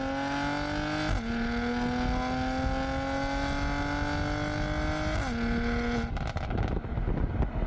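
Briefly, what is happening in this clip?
Mercedes-AMG GLC43's twin-turbo V6 heard at the tailpipes of its Fi valvetronic cat-back exhaust with catless downpipes while driving. The engine note climbs steadily under acceleration and drops at each upshift.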